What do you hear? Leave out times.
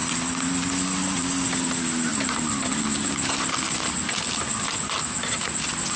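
Steady, high-pitched insect chirring.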